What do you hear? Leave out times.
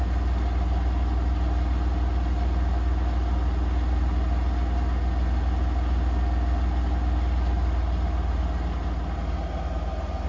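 Profilo Premium 9 front-loading washing machine in its final spin with an unbalanced load, the drum and motor giving a loud, steady hum.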